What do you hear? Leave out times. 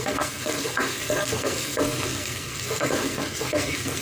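Sliced onions sizzling in hot oil in a frying pan while being stirred with a wooden spatula.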